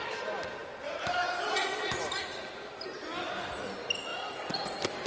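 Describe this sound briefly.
Basketball dribbled on a hardwood gym floor, a run of sharp bounces, under indistinct shouts and chatter from players and spectators that echo through the hall.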